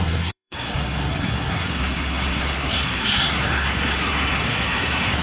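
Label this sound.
traffic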